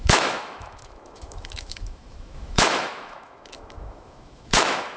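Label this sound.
revolver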